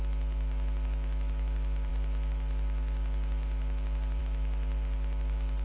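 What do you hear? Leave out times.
Steady electrical mains hum: a low, unchanging hum with a stack of buzzy overtones and faint hiss, and no other sound.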